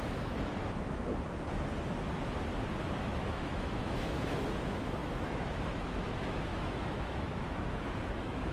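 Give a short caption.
Steady rush of whitewater rapids on a river, loud and unbroken.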